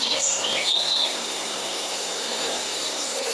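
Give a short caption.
Birdsong.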